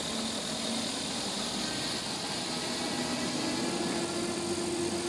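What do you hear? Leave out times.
Jumbo-roll paper slitting and rewinding machine running steadily, a continuous mechanical hum and hiss with a faint high whine.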